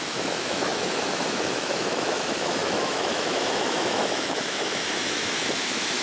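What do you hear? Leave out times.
Ocean surf breaking and washing up the beach.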